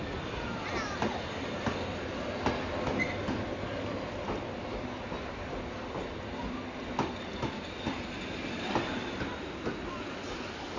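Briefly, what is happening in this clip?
Vintage wooden passenger coaches rolling past at close range. Their wheels click irregularly over the rail joints, with short squeals and rattles from the bodies.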